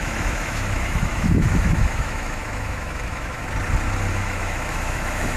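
Dual-cab 4x4 ute engine running at low revs as it crawls through a deep rut, with a brief louder surge of low rumble about one and a half seconds in.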